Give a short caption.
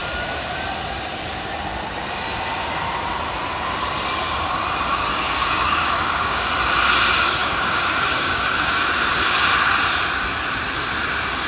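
Airliner jet engines whining during pushback.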